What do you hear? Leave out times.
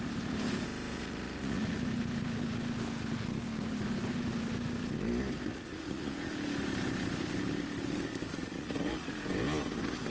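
Vintage trial motorcycle engine running, its speed rising and falling as the throttle is worked, with scattered clicks and clatter.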